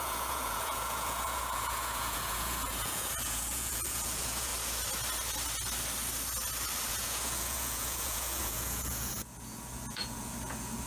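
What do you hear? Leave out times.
Tormach PCNC 770 CNC mill running a chamfering pass on an aluminium part under mist coolant: a steady spraying hiss over the spindle's hum.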